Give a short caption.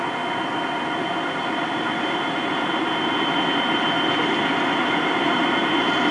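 NSW 82 class diesel-electric locomotive with an EMD two-stroke engine, running as it approaches slowly at the head of an ore train. It makes a steady engine drone with a high whine, growing steadily louder as it nears.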